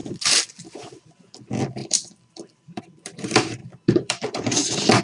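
Plastic shrink-wrap being torn and crumpled off a cardboard box, in irregular crinkling rustles with short pauses between them.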